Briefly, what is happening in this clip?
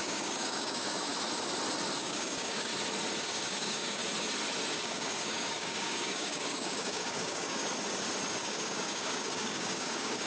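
Turbine helicopter running: a steady whine of several tones over the rotor and engine noise, cut together from several shots.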